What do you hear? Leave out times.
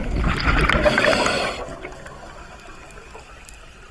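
Scuba regulator exhaling underwater.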